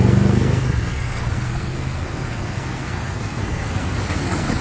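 Street traffic: a vehicle engine passing close, loud at first and fading away about a second in, then a steady low rumble of traffic.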